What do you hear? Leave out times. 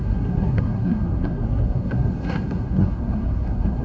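Road noise of a car heard from inside the cabin on a wet road: a steady low rumble of engine and tyres, with scattered ticks of raindrops on the windshield.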